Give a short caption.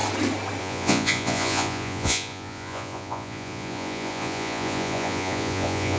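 Steel spoon stirring and scraping through chicken korma in a steel pot.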